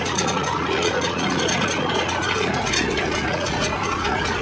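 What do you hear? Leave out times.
Diesel farm tractor engine running steadily while the tractor is driven along a dirt track, heard from the driver's seat.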